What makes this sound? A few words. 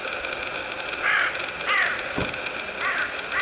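crow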